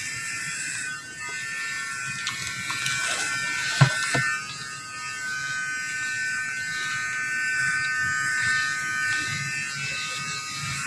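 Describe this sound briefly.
Electric hair clipper buzzing steadily while cutting hair.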